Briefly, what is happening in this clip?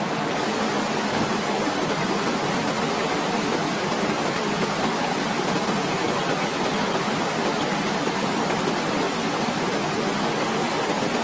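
A waterfall's steady, even rush of falling water.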